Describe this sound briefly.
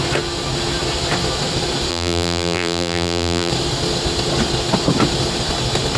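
A pot of soup at a rolling boil, with a steady hiss.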